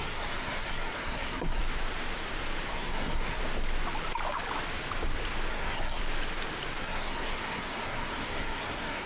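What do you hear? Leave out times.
Soft, steady hiss of water trickling and lapping along a canoe's hull as it glides on calm water.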